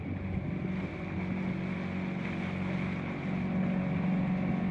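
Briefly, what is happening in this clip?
Outboard motor of a small aluminium boat running steadily at speed, a constant drone, with water rushing past the hull.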